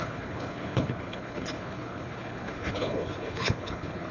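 Handling noise from a camera stand being lowered and adjusted: rubbing and scraping, with a sharp knock about a second in and another knock near the end.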